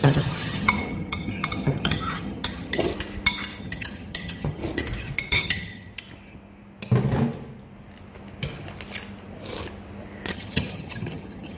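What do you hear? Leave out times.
Metal spoons clinking and scraping against china bowls and plates, in scattered irregular taps, over a low steady hum.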